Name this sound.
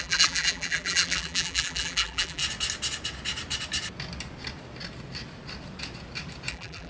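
scraping and sanding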